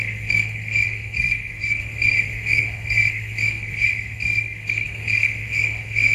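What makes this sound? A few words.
cricket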